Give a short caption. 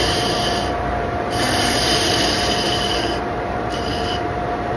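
Laguna wood lathe running with a steady whine while a parting tool scrapes and cuts a spinning curly cherry handle.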